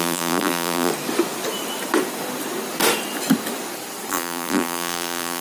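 Clicks and knocks of hard plastic, about seven of them scattered over a few seconds, from handling the clear plastic dust container of a Philips PowerPro Compact bagless vacuum cleaner.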